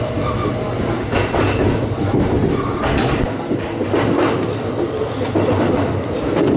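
Kintetsu electric train rolling over the points, its wheels knocking irregularly over the switch and rail joints with a steady running rumble beneath, heard from inside the front of the train.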